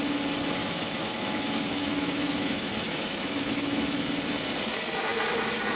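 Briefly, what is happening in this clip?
Bandsaw running steadily while a small piece of yew is fed by hand into the blade to cut a curved shape, with the tone of the cut coming and going as the wood meets the blade.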